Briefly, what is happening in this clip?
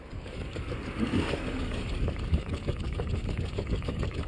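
A runner's footfalls and the bouncing of a body-worn camera, thudding in a steady rhythm, over street traffic.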